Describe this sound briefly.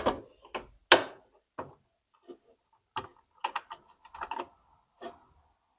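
Plastic dispenser drawer and cover panel of an Electrolux LT10B top-loading washer being handled and snapped into place: a string of sharp plastic clicks and knocks.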